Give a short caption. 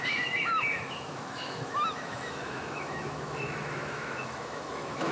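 A mixed flock of wild birds calling.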